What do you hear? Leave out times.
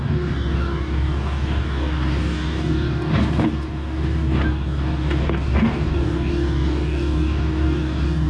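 Volvo ECR58D mini excavator's diesel engine running steadily while it digs, its tones shifting slightly as the arm and bucket work.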